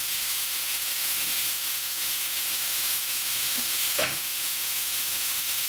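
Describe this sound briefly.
Whole head-on shrimp sizzling steadily in hot olive oil with chopped garlic and dried chillies in a frying pan.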